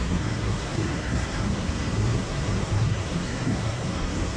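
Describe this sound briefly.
Rushing river water churning around a round rapids-ride raft.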